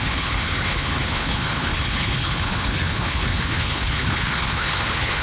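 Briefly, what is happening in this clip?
Petrol brush cutter running steadily as it trims grass, mixed with the continuous rumble of street traffic.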